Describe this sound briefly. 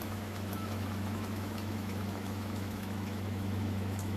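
Rasam simmering over a low flame in a clay pot: a steady bubbling hiss of liquid at the boil, with a steady low hum underneath.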